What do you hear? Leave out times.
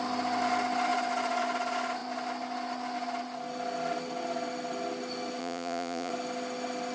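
Metal lathe running with a steel gear spinning in its chuck while a tool bores and faces it, a steady hum with several tones.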